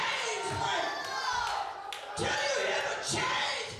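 A preacher's impassioned voice, loud over a microphone, with a congregation shouting responses.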